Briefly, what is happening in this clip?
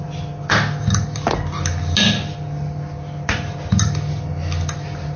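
Dough being rolled out with a rolling pin on a granite counter.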